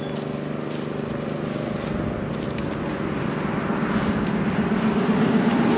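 An engine running steadily with an even hum, growing louder toward the end.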